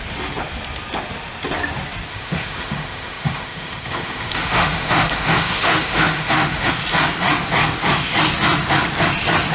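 Steam locomotive hissing steam, then, about halfway through, its exhaust chuffing in a regular beat of roughly three chuffs a second as it works under steam. The chuffs are the loudest part.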